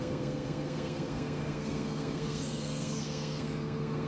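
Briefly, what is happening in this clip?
Engine-driven circular sawmill running steadily, its large blade finishing a cut through a poplar board.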